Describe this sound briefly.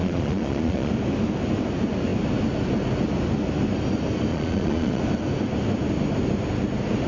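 Adult pants (disposable diaper) production line running, a steady mechanical noise that fills the hall.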